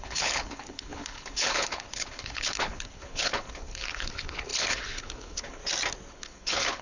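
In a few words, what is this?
fire starter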